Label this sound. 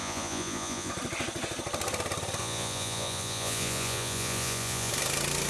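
air compressor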